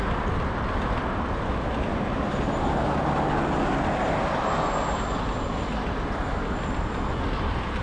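Road traffic passing on the adjacent dual carriageway, heard from a moving bicycle with steady wind rumble on the microphone; one vehicle swells and fades about two and a half to four and a half seconds in.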